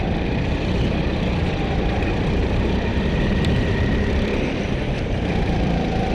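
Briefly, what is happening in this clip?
Go-kart engine heard loud and close from on board while lapping a track, its pitch climbing and falling back again and again as the throttle opens and closes.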